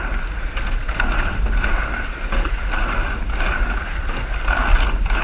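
Coxed racing eight rowing hard: the rattle of sliding seats rolling on their tracks and oars clacking in their oarlocks, repeating with each stroke.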